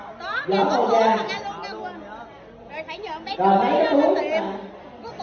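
Speech only: people talking in conversation, with short pauses between turns.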